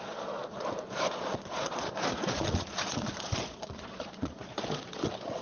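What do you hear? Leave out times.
Plastic bag wrapping rustling and crinkling as a boxed battery is pulled out of its bag, with scattered small crackles.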